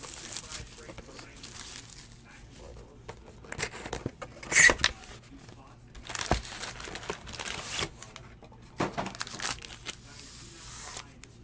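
Crinkling and rustling of foil trading-card packs and their plastic wrapping being handled and stacked, with a sharper, louder crinkle about four and a half seconds in.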